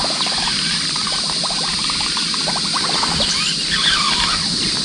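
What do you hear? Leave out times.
Steady high-pitched drone of insects in summer vegetation.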